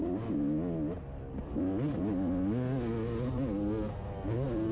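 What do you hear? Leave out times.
Yamaha YZ motocross bike's engine revving up and down over and over as the throttle is opened and closed around the track, its pitch climbing sharply and dropping many times.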